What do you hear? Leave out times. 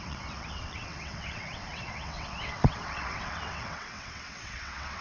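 Birds chirping at dawn over a steady high insect drone.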